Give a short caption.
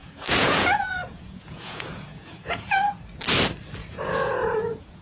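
Long-haired tabby cat meowing again and again, about seven short calls that bend in pitch, with a few sharp knocks in between that are the loudest sounds.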